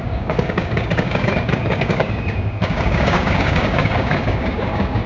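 Many fireworks going off at once from the sides of the Taipei 101 tower: a dense, unbroken run of rapid cracks and pops over a steady low rumble.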